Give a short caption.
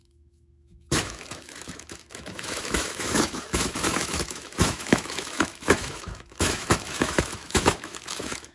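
Scissors cutting open a plastic padded mailer, the plastic crinkling and crackling with many sharp snips. A few handling taps come first.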